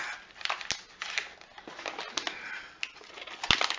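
Paper-like treat pouch crinkling and crackling in the hands as it is twisted and pulled, resisting being torn open. Irregular crackles throughout, with a couple of sharper clicks near the end.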